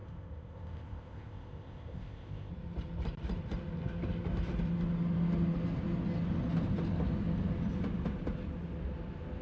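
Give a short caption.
Freight train passing, its wheels clacking over rail joints over a steady hum.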